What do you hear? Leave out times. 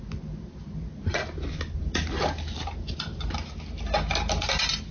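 Small hard objects being handled on a tabletop.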